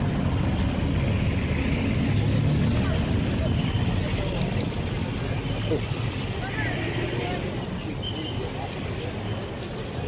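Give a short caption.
Steady road traffic with a low rumble, swelling and easing as cars go past.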